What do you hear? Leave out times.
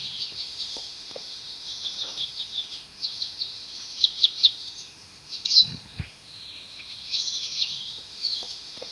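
Birds chirping and trilling continuously in rapid high-pitched runs, with a few soft low thumps scattered through.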